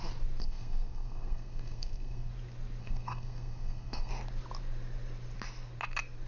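Newborn baby's small wet lip-smacking and mouth clicks, scattered at first and bunching into a quick run of sharp clicks near the end, over a steady low hum. The smacking is a feeding cue, which the parents take as hunger.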